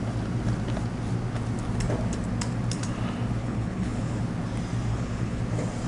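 Steady low electrical hum of room tone at a computer workstation, with a few faint, scattered clicks from working the keyboard and pen tablet while drawing.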